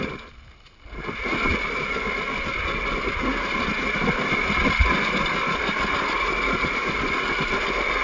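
Electric motor and drivetrain of a 2012 Zero MX dirt bike whining steadily under throttle as it climbs, with knocks and thuds of the bike bumping over rocks. The whine drops out for a moment just under a second in, then picks up again and holds. A heavier thump comes about five seconds in.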